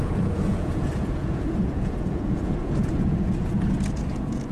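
Car driving along a road, its engine and road noise heard from inside the cabin as a steady, mostly low rumble.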